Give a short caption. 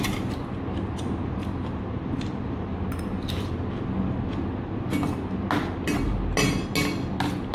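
Metal spoon scraping and clinking against a stainless steel bowl while eating, in irregular clusters of sharp clinks, over steady background noise.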